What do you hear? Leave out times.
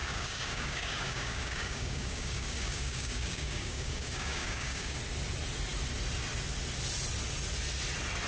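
Steady hiss over a low rumble, the running background noise of a workshop.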